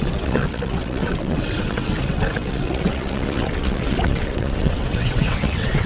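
Wind buffeting the microphone in a steady rumble, with water lapping at a kayak.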